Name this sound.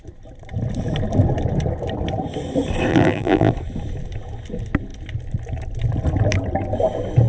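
diver bubbles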